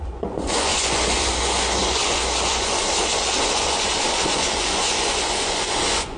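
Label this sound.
aerosol spray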